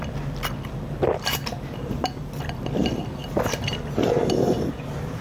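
Udon broth being drunk from a glazed ceramic bowl, in a few short sips and gulps, with several light clinks of chopsticks against the bowl.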